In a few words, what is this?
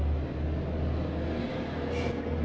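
rumble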